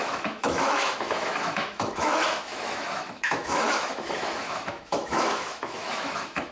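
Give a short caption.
Hand plough plane cutting a groove along the length of a wooden board.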